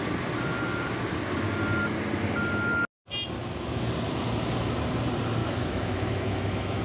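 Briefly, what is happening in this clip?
Case sugarcane harvester running steadily, its engine and cutting machinery working.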